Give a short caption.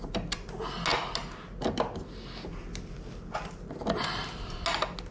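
Irregular clicks and light metallic knocks as a hex driver tightens the bolt on an e-mountain bike's crank arm, with hands gripping and shifting the crank.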